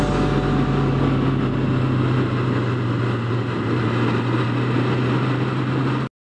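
Sport motorcycle running at a steady cruise, a low, even engine hum under a rush of wind and road noise. It cuts off abruptly near the end.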